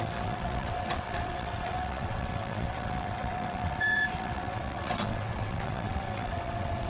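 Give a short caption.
Heavy diesel construction machinery running under load, with a steady high whine that steps up and down in pitch over a low engine rumble.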